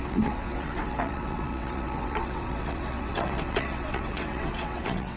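JCB backhoe loader's diesel engine running steadily as the backhoe digs a trench and lifts a bucketful of earth, with a few sharp clanks and knocks from the bucket and soil, the loudest about half a second in.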